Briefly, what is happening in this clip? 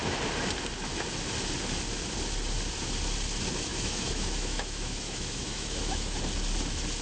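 Rocks pouring from a loader's bucket into a truck bed, heard from inside the truck's cab: a steady dense rumble and clatter of stone on metal and on stone.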